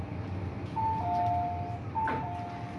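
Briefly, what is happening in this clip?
MTR M-Train door warning.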